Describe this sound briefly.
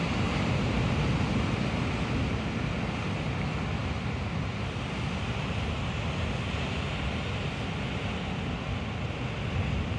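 Rough sea surf breaking and washing against rocky cliffs, a steady rush of water with a low rumble, mixed with wind buffeting the microphone.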